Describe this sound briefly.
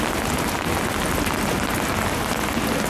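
Steady rain, with many separate drops clicking sharply close to the microphone.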